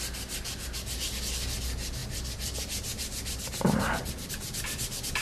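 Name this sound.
rubbing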